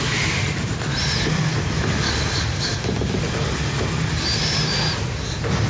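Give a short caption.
Red crayon scribbling on paper, faint and scratchy, in quick back-and-forth strokes as the hat area of a drawing is filled in.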